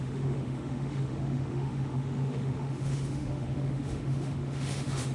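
Steady low machine hum of commercial kitchen refrigeration. Near the end comes a burst of paper-towel rustling as a sheet is pulled off and handled.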